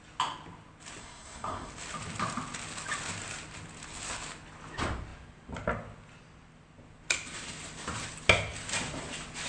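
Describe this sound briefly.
Hands tearing oyster mushrooms apart and dropping the pieces into a plastic colander.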